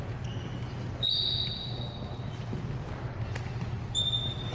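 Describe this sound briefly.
Shoe soles squeaking on a hardwood gym floor.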